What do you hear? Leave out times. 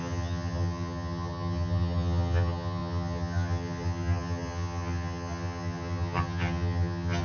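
Diesel engines of a JCB 3DX backhoe loader and a Mahindra 475 DI tractor running steadily.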